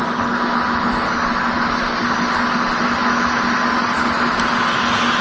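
Steady hiss with a faint constant electrical hum: the recording's background noise, with no distinct event, and a faint tick near the end.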